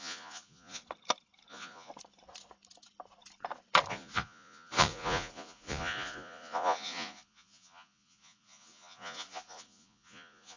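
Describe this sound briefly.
Hands working small electrical parts while wiring a three-pin mains plug: scattered clicks and small metal parts clinking, with the braided fabric flex rustling, in irregular bursts over a faint steady hum.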